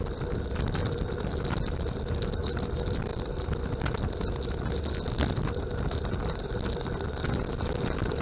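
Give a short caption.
Wind rushing over a bike-mounted camera's microphone and the rolling noise of track bicycles at racing speed on a velodrome, with a steady hum underneath.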